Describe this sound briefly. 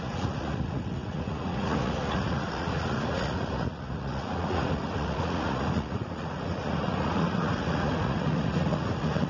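Freight train's tank cars rolling past: a steady rumble of steel wheels on the rails, with scattered clicks and clanks.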